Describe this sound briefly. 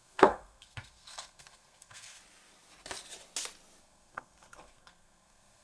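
Leatherworking tools and leather being handled on a workbench.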